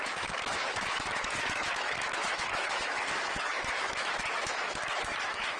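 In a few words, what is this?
audience applause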